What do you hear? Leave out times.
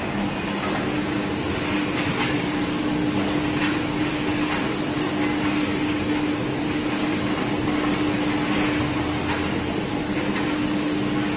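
EPE foam laminating machine running, a steady machine drone with a constant low hum and a high whine.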